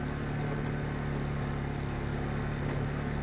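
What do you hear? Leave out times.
Off-road vehicle's engine running steadily while driving along a dirt trail.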